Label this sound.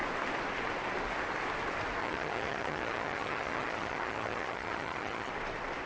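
crowd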